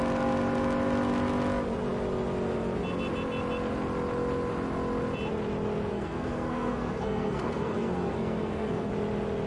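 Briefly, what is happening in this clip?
Royal Enfield Continental GT 650's parallel-twin engine running steadily at highway riding speed, heard from the rider's seat.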